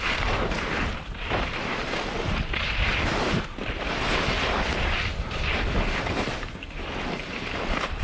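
Skis scraping and hissing over hard, wind-packed snow in a run of turns, the hiss swelling and dropping with each turn, over the rumble of wind buffeting the helmet microphone.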